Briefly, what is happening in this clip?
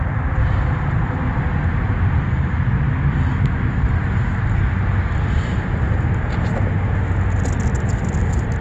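Steady outdoor city ambience: a low rumble of traffic and wind, with a few faint clicks.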